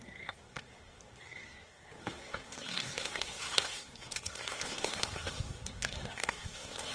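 Bare hands digging and squelching in wet mud while hunting for an eel, a run of wet crackling and sucking sounds that starts about one and a half seconds in. A few faint short chirps come before it.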